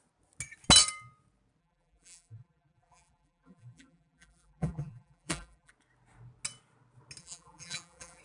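Tableware clinking as a meal of noodles is eaten: one loud ringing clink about half a second in, then two sharp knocks about four and a half seconds in and a run of lighter clicks and knocks near the end.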